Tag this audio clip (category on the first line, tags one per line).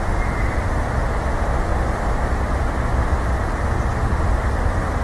Soundscapes > Nature
nature
phenological-recording
raspberry-pi
field-recording
meadow
soundscape
natural-soundscape
alice-holt-forest